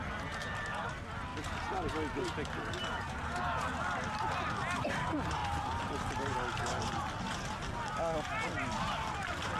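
Many voices shouting and yelling at once over scattered sharp clacks of rattan weapons striking shields and armour in a mass melee, with a couple of louder cracks about halfway through.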